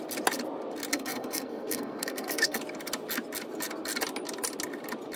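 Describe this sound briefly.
Ratchet wrench clicking quickly and irregularly as a heated, rust-seized rear shock upper mounting bolt is worked out of the frame's welded nut, backed out a little and run back in a little.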